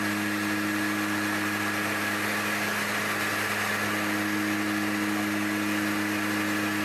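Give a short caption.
Propeller aircraft engines droning steadily, heard from inside the cabin: a constant low hum with several steady pitches, one of them fading in and out.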